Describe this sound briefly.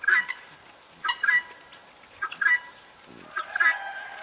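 Domestic helmeted guinea fowl calling.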